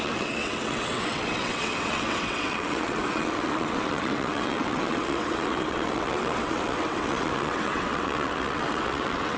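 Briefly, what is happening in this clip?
Twin turbofan engines of an Airbus A320-family airliner climbing out after takeoff.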